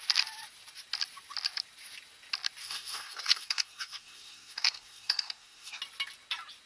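Plastic bag wrapping a new tower space heater crinkling and rustling as it is pulled off and the heater is lifted from its cardboard box, in quick, irregular crackles.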